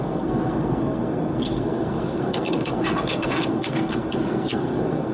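Steady low hum inside a parked car's cabin, with a faint even tone running through it. From about one and a half seconds in, a scattering of small, sharp clicks and taps.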